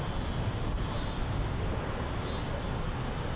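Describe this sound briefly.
Wind buffeting the microphone, a steady low rumbling noise.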